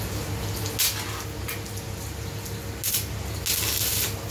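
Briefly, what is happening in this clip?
Stick-welding arc from a Lakoni Basic 123 IX inverter welder being struck on a thin steel plate.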